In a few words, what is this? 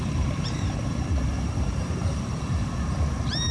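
animal call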